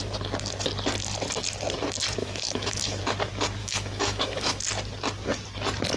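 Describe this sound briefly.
Close-miked eating by hand of fried fish, rice and vegetables: a steady run of crunches, bites and wet chewing clicks, over a constant low hum.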